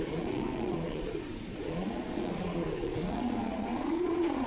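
Brushless motors of a twin-motor RC plane (3536-size, 1200 kV) spinning their propellers up and down: a whine that rises and falls in pitch about once a second, louder near the end. The throttle is being worked to check that both propellers blow air backwards.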